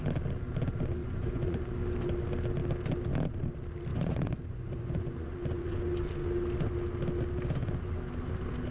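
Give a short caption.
Electric scooter being ridden over rough ground: loud rumble and wind noise on the microphone, with a steady motor hum.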